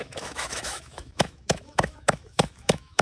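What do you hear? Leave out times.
Cleaver on a round wooden chopping block. First it slices and scrapes through raw pork.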